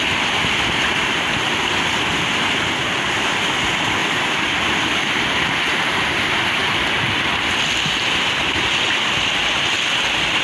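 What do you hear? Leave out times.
Steady rush of the Cumbaza River in flood, fast, muddy water running high after hours of heavy rain.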